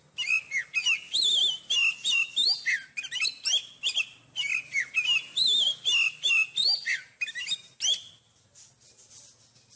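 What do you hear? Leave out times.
Oriental magpie-robin (kacer) singing: three bursts of rapid, varied whistled phrases, separated by short pauses.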